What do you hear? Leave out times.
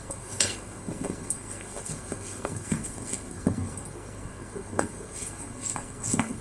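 Spatula stirring thick gram-flour batter in a steel bowl: irregular scrapes and light taps of the spatula against the metal.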